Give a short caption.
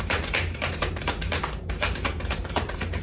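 A tarot deck being shuffled by hand.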